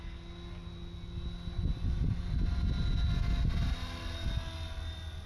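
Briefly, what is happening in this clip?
Electric RC helicopter with a Scorpion 4025-890 brushless motor on a 6S battery flying overhead: a steady high whine from motor and rotor over an uneven low rumble.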